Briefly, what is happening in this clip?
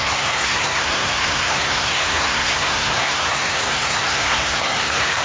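Steady rain falling: an even hiss with scattered drop ticks.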